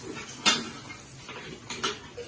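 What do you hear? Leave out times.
Banana leaves rustling and crackling as they are folded and pressed around a bánh tét, with scattered light clicks and knocks against a metal tray.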